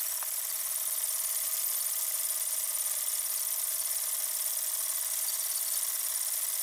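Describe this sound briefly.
Film projector running: a steady mechanical whir with a constant hum over hiss.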